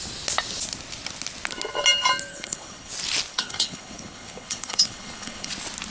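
Wood fire crackling and popping under a cast-iron Dutch oven, with metal clinks from the pot, its lid and the hanging chains. The loudest is a ringing metal clink about one and a half seconds in.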